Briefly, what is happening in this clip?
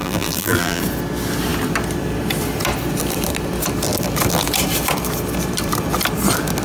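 A wire harness and plastic parts being handled and pulled from under a refrigerator door: rustling and scraping with a few sharp clicks.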